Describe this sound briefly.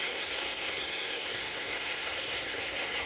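Rottler F90Y CNC machine's end mill cutting the head-gasket fire deck of an engine block, circular-interpolation milling for a water-hole repair: a loud, steady cutting noise with high ringing tones over a fast chatter.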